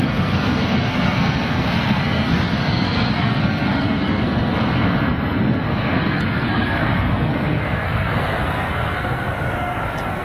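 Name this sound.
jet airliner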